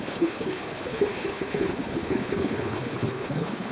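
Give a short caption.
Steady underwater hiss picked up by a submerged camera.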